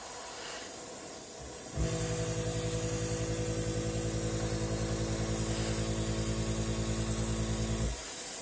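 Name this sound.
airbrush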